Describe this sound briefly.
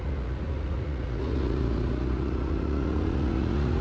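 Yamaha Ténéré 700's parallel-twin engine with an Akrapovič exhaust running as the motorcycle is ridden, its pitch rising and falling again and again as the throttle opens and closes, over a steady low rumble.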